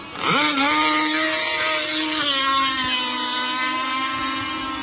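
Racing mini speedboat's outboard engine running at high revs. It comes in suddenly and loud about half a second in, its pitch rising sharply and then holding nearly steady, with a slight drop partway through. A hiss, likely spray, runs over the first few seconds.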